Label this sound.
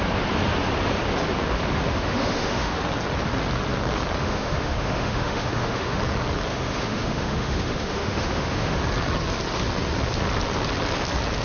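rain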